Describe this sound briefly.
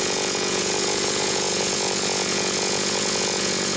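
Power tool motor running loud and steady.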